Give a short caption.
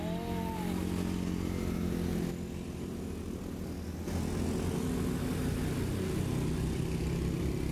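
Diesel engine of a Fuso self-loader truck running under load as it hauls an excavator uphill, with a motorcycle passing.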